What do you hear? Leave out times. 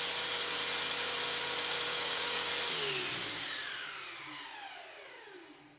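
Ryobi circular saw, mounted under a homemade table-saw top, switched on and running at full speed. It cuts a plywood board, its motor pitch dropping slightly under load.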